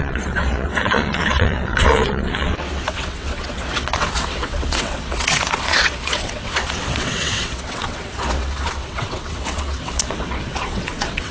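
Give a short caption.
Golden retrievers chewing raw vegetables such as carrot and sugarcane.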